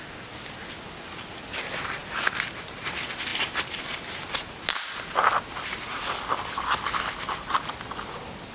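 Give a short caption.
A steel drive sprocket and a machined steel sprocket ring handled in work gloves: soft rustling and scraping.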